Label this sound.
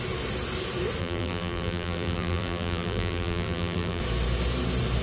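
machine rumble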